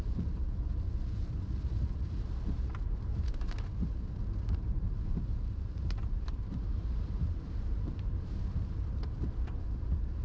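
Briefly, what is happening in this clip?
Car cabin sound while driving on a wet road: a steady low rumble of engine and tyres, with scattered sharp taps of raindrops hitting the windshield and roof.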